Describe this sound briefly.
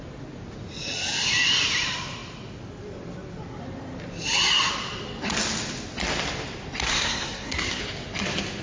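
Two long, forceful hissing breaths of Sanchin kata breathing.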